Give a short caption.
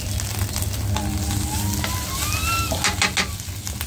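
Food sizzling steadily as it fries in a pan, with three short runs of quick clinks, like a utensil against the pan.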